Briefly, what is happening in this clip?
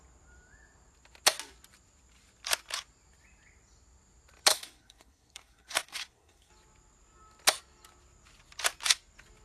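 Battery-powered toy M416 gel-bead blaster firing single shots in semi-auto mode.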